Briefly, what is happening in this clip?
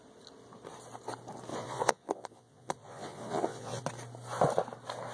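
Hands rummaging in a cardboard box and handling homemade paper card packs: uneven rustling and scraping of paper and cardboard with scattered clicks and knocks.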